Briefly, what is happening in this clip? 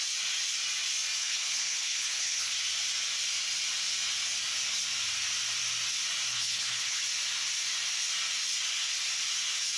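Spray gun hissing steadily and without a break as it sprays spray-chrome metallizing solution onto a glass goblet.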